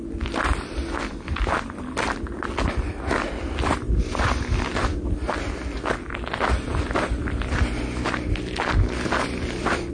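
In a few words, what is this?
footsteps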